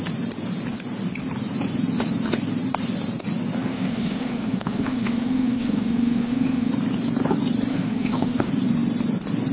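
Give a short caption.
Steady, shrill chorus of crickets holding two continuous high tones over a low, steady hum, with a few faint clicks scattered through.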